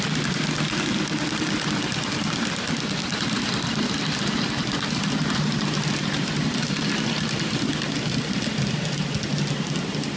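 N scale model coal train of hopper cars rolling past: a steady clatter of small metal wheels on the track with rapid clicks at the rail joints, over a low steady hum. It eases off slightly near the end as the last cars go by.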